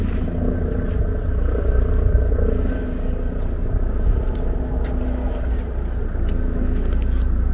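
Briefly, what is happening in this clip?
Outdoor ambience: a steady low rumble with faint voices of people around and scattered light ticks.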